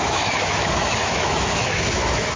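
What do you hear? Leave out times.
Electric-hauled passenger train of UIC-X coaches passing at speed: a steady loud rush of wheels on rail.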